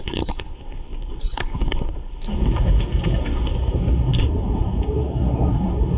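UV-C sanitizer lamp giving its warning beeps, short high beeps about once a second, which signal that the room must be vacated while it disinfects. A few sharp knocks come with them. The beeps and knocks stop about two seconds in and give way to a steady low rumble.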